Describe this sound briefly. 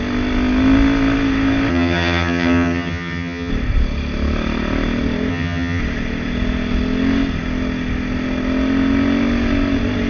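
Dirt bike engine running while riding a dirt track, its pitch rising and falling repeatedly with the throttle, with a few short sharp knocks.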